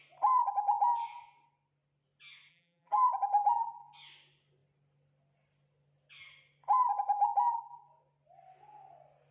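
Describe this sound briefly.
Zebra dove (perkutut) cooing.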